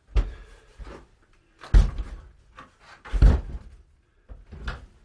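Four heavy thumps, about a second and a half apart.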